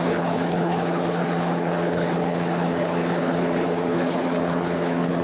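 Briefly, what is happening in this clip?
A loud, steady machine drone, a low hum that holds the same pitch without change, like a motor running continuously.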